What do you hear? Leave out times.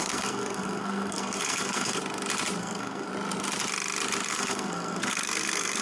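Film projector running.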